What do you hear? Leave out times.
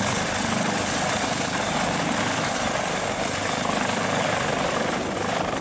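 AgustaWestland AW139 twin-turbine helicopter running on the ground at take-off power, with a steady high turbine whine over the rotor noise.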